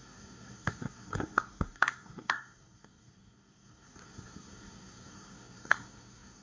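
A quick run of sharp smacks and taps, then a single one later, from a baby's hands slapping down on a padded cushion.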